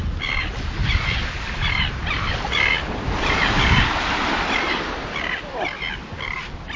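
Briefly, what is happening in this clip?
Gulls calling overhead: many short, harsh calls in quick runs, over wind rumble on the microphone and the wash of small waves.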